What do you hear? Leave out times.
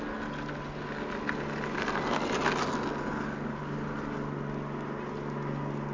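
A vehicle engine running steadily.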